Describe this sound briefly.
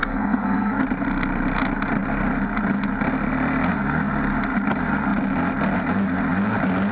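Suzuki LTR 450 quad's single-cylinder four-stroke engine running hard, its revs rising and falling again and again with the throttle. It is heard up close from the front bumper.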